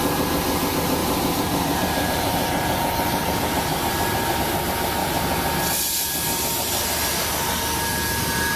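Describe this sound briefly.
Jonsen SGP1000 deburring and edge-rounding machine running steadily, with a loud, even mechanical noise and a steady high whine, as plasma-cut aluminium plate is fed through on its conveyor.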